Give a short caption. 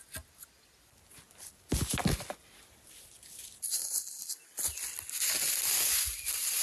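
Rustling of dry grass and dead bracken as a stone half-buried in the turf is handled and pulled loose.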